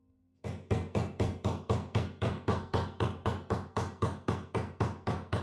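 Hammer with a steel head and wooden handle striking a fitting into a flat-pack furniture panel. It is a loud, steady run of quick, even blows, about four a second, that starts about half a second in.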